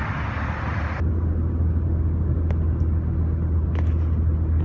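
A car driving at highway speed, heard from inside the cabin: a steady low drone of engine and road noise, with a few faint single clicks. For about the first second, before it starts, there is an open outdoor hiss.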